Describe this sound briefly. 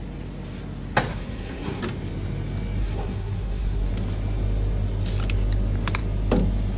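Plastic-wrapped frozen food packets rustling and knocking as they are handled on a refrigerated shelf.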